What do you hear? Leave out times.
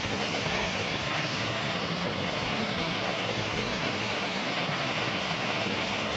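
A landslide: rock and earth pouring down a mountainside, heard as a steady rushing noise that keeps an even level, with no separate impacts standing out.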